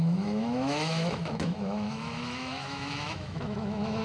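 Sports car launching from the start line and accelerating hard away: engine revs climb steeply, drop at an upshift about one and a half seconds in with a sharp crack, then climb again through a second upshift a little past three seconds.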